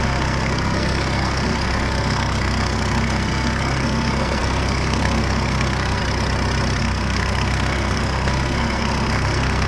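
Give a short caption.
Case 830 tractor engine running steadily as it pulls a loaded manure spreader.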